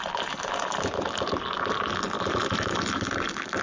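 Just-boiled water pouring from a stainless steel electric kettle into a ceramic mug, a steady splashing stream.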